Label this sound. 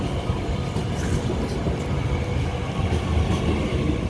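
electric train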